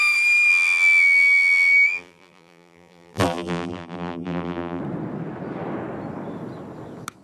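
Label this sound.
firework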